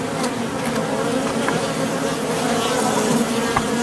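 Honeybees buzzing in a steady hum whose pitch wavers slightly. These are angry guard bees flying close around the microphone.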